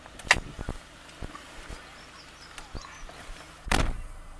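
Ford Transit minibus engine idling, heard from inside the cab, with scattered clicks and knocks and one loud thump near the end.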